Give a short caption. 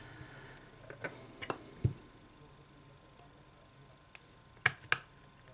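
Scattered sharp clicks and taps of metal tweezers and a tool against the small metal parts and frame of an opened iPhone 6 as the coaxial antenna cable connector is fitted.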